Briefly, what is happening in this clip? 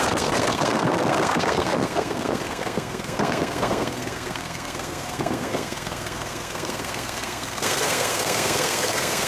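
MV-22 Osprey tiltrotor's proprotors and turboshaft engines running loud as it lifts off, with rotor wash buffeting the microphone.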